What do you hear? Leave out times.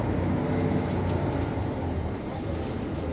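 Volvo B10BLE city bus under way, heard from the passenger cabin: a steady low drone from the engine and ZF automatic gearbox.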